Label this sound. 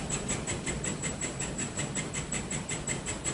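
3D pen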